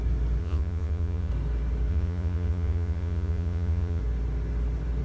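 Steady low mechanical hum with faint steady tones above it, and a faint click about a second in as the glazed ceramic bowl is handled.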